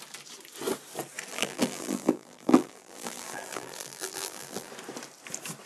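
Plastic security tape peeling and ripping off a cardboard box, then the cardboard flaps being pulled open over a sheet of packing foam. Irregular crackling and tearing, with one sharper snap about two and a half seconds in.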